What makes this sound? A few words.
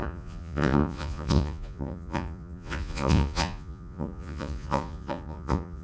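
handling noise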